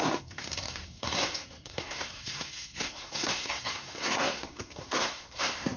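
Plastic wrapping film and cardboard packaging being torn open and pulled off a boxed roof window: irregular crinkling, rustling and crunching.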